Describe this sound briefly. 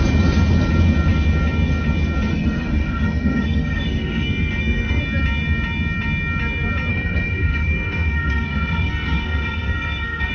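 A freight train of gravel hopper cars rolls past the crossing, its low rumble fading as the last car clears. Over it, the grade crossing's warning bell rings on steadily.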